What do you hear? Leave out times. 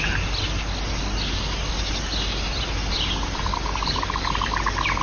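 A nature-sound bed of animal trills and calls.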